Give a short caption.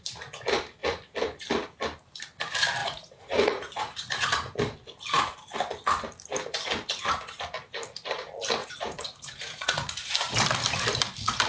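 Wet mouth sounds of eating a glossy fish-shaped jelly: sucking, slurping and chewing, with many quick wet clicks and smacks.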